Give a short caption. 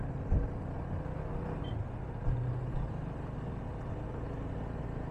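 Yamaha FZ25 single-cylinder motorcycle running along a winding road with a steady rumble of engine and wind.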